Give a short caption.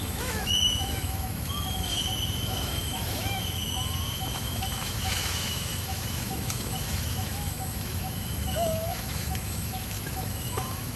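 Forest ambience: scattered bird calls and chirps over a steady background hiss.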